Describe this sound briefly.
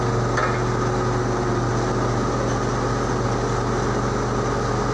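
Steady low drone of diesel machinery, with faint whines rising and falling over it.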